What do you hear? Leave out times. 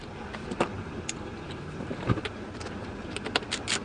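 Hand work with tools and wooden parts on a bike frame: handling noise with scattered knocks and clicks.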